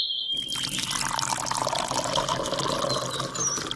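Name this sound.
pouring water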